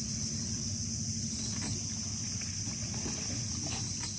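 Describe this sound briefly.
Nylon shrimp net being handled on a wooden boat deck while shrimp are picked out of the mesh: scattered rustles and small clicks.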